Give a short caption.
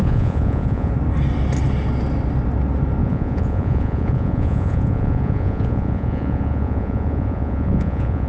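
A car driving on a rough, uneven street, heard from inside the cabin: a steady low engine and road rumble with scattered small knocks and rattles.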